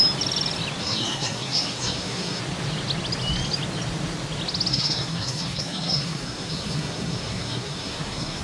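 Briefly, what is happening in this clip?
Outdoor ambience of several small birds chirping and trilling, with short high calls scattered throughout and a couple of rapid trills, over a steady low hum.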